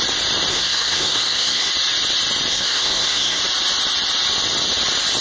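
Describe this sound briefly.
Wet slurry-blasting rig running: a loud, steady hiss of air and slurry jetting, with engine noise underneath.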